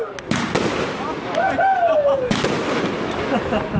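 Aerial fireworks bursting with sharp bangs: two in quick succession about half a second in, and two more about two and a half seconds in.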